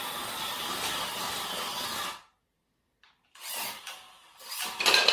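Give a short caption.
Small electric motor of an FTX Hooligan Jnr 1/28 micro RC rally car whining steadily as the car drives on a laminate floor, with tyre rush.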